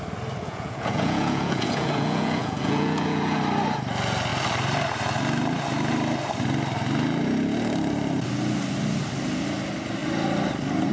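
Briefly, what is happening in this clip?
Off-road 4x4 engine revving up and down over and over, the pitch swinging repeatedly.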